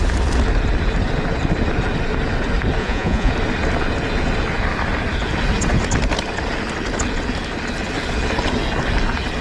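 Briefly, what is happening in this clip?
Wind buffeting a GoPro's microphone and mountain-bike tyres rumbling over a rough trail on a fast descent.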